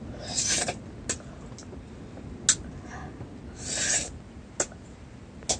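A person eating by hand and chewing, making a few sharp mouth clicks and smacks. Two short breathy hisses come, one about half a second in and one around four seconds.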